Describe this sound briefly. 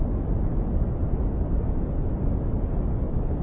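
Brown noise: a steady, deep, even rush, loudest in the low end and falling away toward the highs, with no changes.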